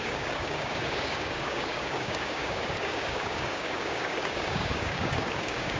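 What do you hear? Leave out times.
Shallow stream rushing steadily over rocks and stones, with occasional low rumbles underneath.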